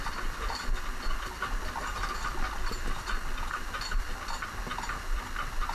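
Working horse walking along a dirt track, its hooves clip-clopping in an uneven rhythm over a steady low rumble.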